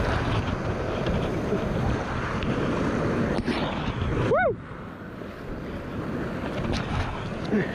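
Whitewater rapids rushing and splashing around an inflatable kayak, with water and wind buffeting the body-mounted camera's microphone. A short whoop rises and falls in pitch about four seconds in.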